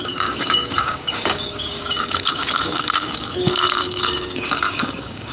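A baby car seat's fabric canopy being handled and pulled down: cloth rustling with irregular small plastic clicks and knocks.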